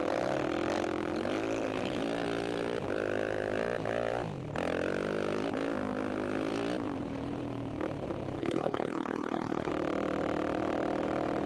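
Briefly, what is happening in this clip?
Sport quad (ATV) engine heard from on board, revving up and down with the throttle while riding.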